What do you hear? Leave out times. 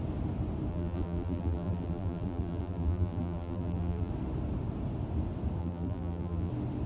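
Cabin sound of an Isuzu KL-LV280N1 city bus: its diesel engine and running noise, steady throughout with a constant low drone and a few faint ticks early on.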